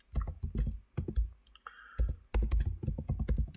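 Typing on a computer keyboard: quick runs of keystrokes with short pauses between them.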